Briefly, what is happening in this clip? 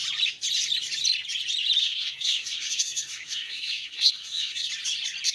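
A group of budgerigars chattering and warbling without pause: dense, high chirps and trills all overlapping.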